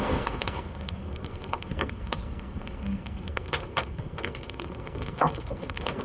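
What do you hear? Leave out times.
Wood fire crackling in a small fireplace, with irregular sharp pops and snaps throughout.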